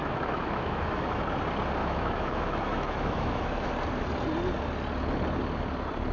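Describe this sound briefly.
Steady rushing noise of a fat bike being ridden on city asphalt: wind buffeting the handlebar camera's microphone, mixed with tyre and traffic noise.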